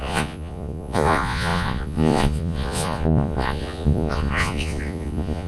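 Scattered knocks, rustles and small splashes from a fisherman moving about in a kayak, at irregular intervals.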